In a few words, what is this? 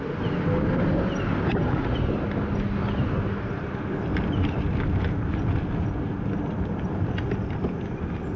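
vehicle engine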